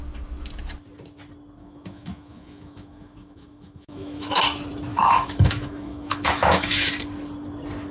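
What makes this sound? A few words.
plastic cups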